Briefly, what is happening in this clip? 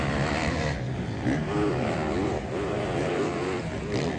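Several motocross bikes racing, their engines revving up and down in waves as the riders power up and over the track's climbs.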